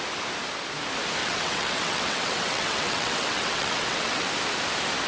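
Waterfall rushing steadily, a little louder from about a second in.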